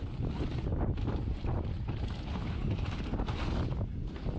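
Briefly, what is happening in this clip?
Wind rush on a bike-mounted camera microphone with the rattle and knocking of a downhill mountain bike at speed over a rough dirt trail: tyres on dirt and the bike jarring over bumps.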